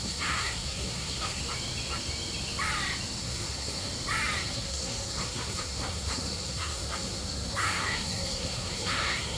Chubb Trail, Eureka, Missouri, USA - 1923 Tunnel
Recording from within a tunnel that passes under train tracks. Anthrophonic sounds greater from the left channel and biophonic greater from the right channel.